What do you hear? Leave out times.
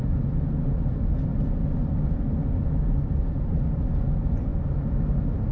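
Vehicle driving, a steady rumble of engine and tyres on the road heard from inside the cab.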